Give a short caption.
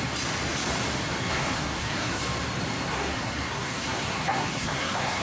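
Cleereman Optimized Edger line running in a sawmill: a loud, steady din of machinery, infeed rolls and chain conveyors, with occasional knocks from the boards being handled.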